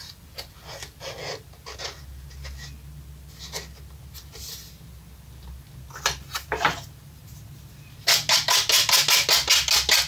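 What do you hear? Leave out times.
Small wooden strips sanded by hand with a sandpaper-covered block.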